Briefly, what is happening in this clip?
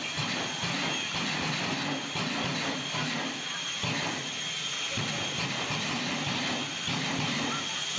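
Twin jet engines of a jet-powered drag truck running.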